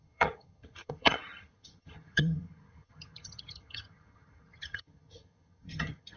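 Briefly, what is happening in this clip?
Short clinks and knocks of a bottle and glassware being handled.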